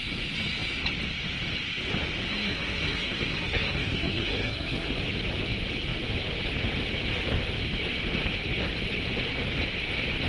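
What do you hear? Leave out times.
Wind rushing over the microphone of a camera on a road bike riding at about 40 km/h: a steady low rumble with an even hiss above it.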